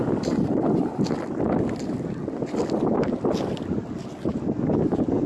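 Gusty wind buffeting the phone's microphone, rumbling and surging in irregular blasts.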